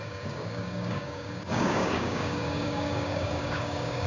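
Machine motor running with a steady hum. It jumps louder with a rush of noise about two seconds in, then carries on as a steady hum with a couple of held tones.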